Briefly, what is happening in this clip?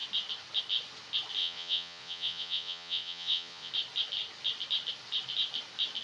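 Frog chorus at night.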